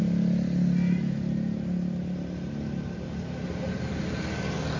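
A motor vehicle engine running with a steady low hum, mixed with road noise.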